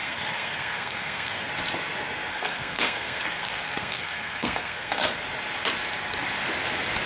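Two kittens play-fighting over a fabric toy on a carpeted cat-tree platform: scattered light clicks and scratches from their claws and paws, two sharper ones about three and five seconds in, over a steady hiss.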